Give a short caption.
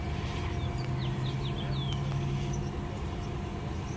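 Battery-electric transit bus humming steadily, several steady tones over a low drone.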